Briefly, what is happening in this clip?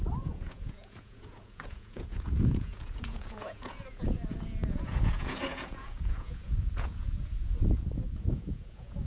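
Indistinct chatter of several people around a horse corral, with horses shifting and stepping on packed dirt and scattered low thumps.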